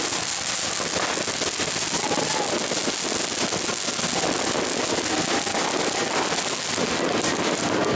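Ground fountain fireworks spraying sparks, giving a steady hiss and crackle.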